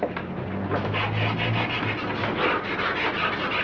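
Paint brush rubbing across a painting board in quick repeated scrubbing strokes, about three or four a second, picking up pace about a second in.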